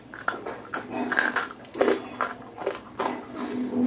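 Crunching and chewing of a dry, chalky lump of edible clay, a quick irregular run of sharp crunches that starts about half a second in.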